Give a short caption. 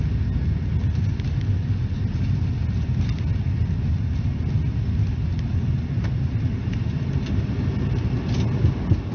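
Cabin of an MD-88 rolling on the ground: a loud, steady low rumble of the wheels and its two tail-mounted Pratt & Whitney JT8D turbofans.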